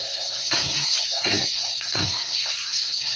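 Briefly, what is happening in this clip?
Flour-coated chicken pieces deep-frying in hot oil in a pot: a steady sizzle that grows louder as more pieces go in.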